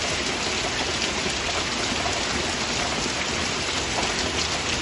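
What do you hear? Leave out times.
Steady heavy rain falling, a dense even wash of sound dotted with many small drop impacts.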